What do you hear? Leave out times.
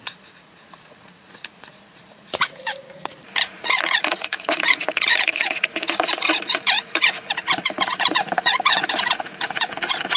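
Grout float scraping and squeaking over glass mosaic tile as grout is pressed into the joints.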